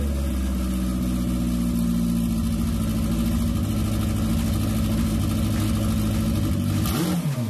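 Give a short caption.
Honda CB750 motorcycle engine idling and being revved with quick blips of the throttle.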